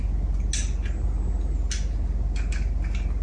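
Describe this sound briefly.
Light scattered clicks and taps of a small plastic thermometer being handled by a baby monkey, over a steady low hum.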